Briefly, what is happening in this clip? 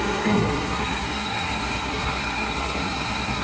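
Front-loader garbage truck's diesel engine running at raised revs.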